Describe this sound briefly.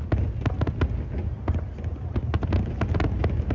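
Aerial fireworks.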